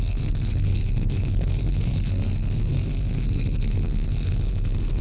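Diesel locomotive running steadily as the train travels along the track, heard from the driver's cab: a loud, even engine drone with a constant hiss over it.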